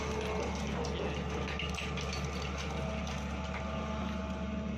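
Excavator engine running steadily while the bucket scrapes and knocks against broken rock, with several sharp clacks of stone in the first two seconds.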